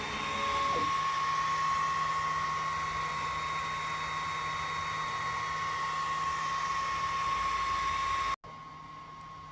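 JICCODA 10-watt diode laser engraver running: a steady rush of air from the laser head's fan and air assist, with a high steady whine. It cuts off abruptly near the end, leaving a fainter hum.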